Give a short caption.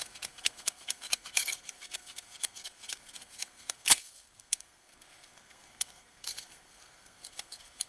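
Fixed-blade knife whittling a thin wooden stick.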